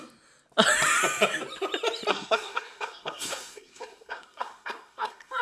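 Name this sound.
laughter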